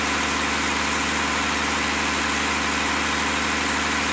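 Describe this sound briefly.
Gardner 6LW six-cylinder diesel engine running steadily on a test stand, with an unchanging low engine note.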